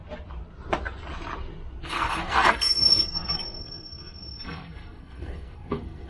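Volvo 940 rear brake caliper being worked off the disc by hand after its two mounting bolts are out: scattered metal clicks and clanks, a scraping rush about two seconds in, then a high ringing tone that sets in sharply and fades out over about two seconds.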